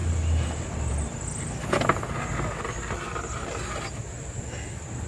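A few light clicks and knocks from hands handling the plastic radiator fan shroud, over a low hum that fades out about a second in.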